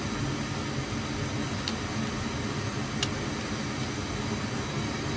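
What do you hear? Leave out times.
Steady hum and hiss of hangar background noise, with a few faint sharp clicks of hand tools on metal as a drain plug is torqued.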